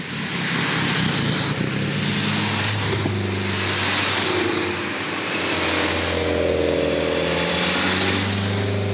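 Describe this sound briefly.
A procession of cars driving past one after another at cruising speed, among them a Mitsubishi Lancer Evolution and a Subaru Forester.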